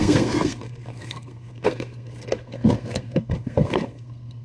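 Packaging rustling and crinkling for a moment, then a handful of light taps and knocks as boxed action figures are handled, over a steady low hum.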